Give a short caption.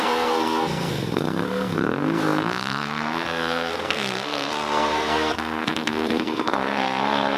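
Yamaha Ténéré 700's parallel-twin engine revving hard under acceleration, its pitch climbing through each gear and dropping at every shift, over several passes.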